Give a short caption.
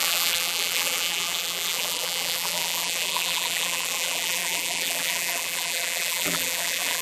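Full-metal radio-controlled Tiger tank model driving across grass.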